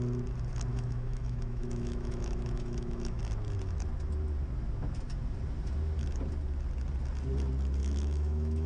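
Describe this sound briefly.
Rally car engine heard from inside the stripped cabin, driven at a touring pace.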